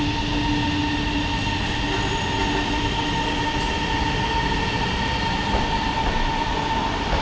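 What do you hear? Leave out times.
CSR electric multiple unit pulling out of the station, its electric drive humming in several steady tones over a rumble of wheels on rails.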